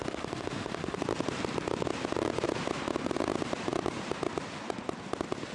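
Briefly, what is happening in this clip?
Fireworks salute cakes firing as a finale barrage.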